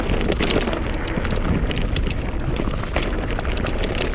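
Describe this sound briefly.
Wind buffeting the microphone in a steady low rumble while a mountain bike is ridden along a rough trail, with frequent small rattles and knocks from the bike and tyres.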